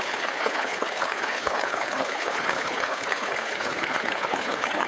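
Audience applauding steadily: many hands clapping at once in a dense patter.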